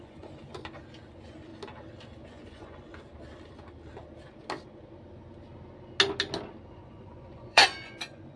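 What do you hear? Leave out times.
A metal spoon clinking and scraping against the sides of a stainless steel pot as rice is stirred into heating milk. There are scattered sharp clinks.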